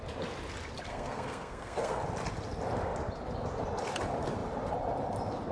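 Lake water lapping and sloshing against a boat's hull, a continuous wash that grows louder about one and a half seconds in.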